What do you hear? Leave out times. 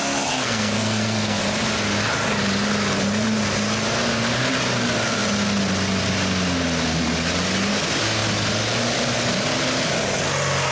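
Off-road 4x4 engine revving hard and unevenly while working through mud.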